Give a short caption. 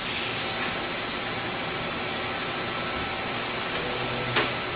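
Mazak SQT-15MSY CNC lathe running through a machining cycle: a steady mechanical whir and hiss.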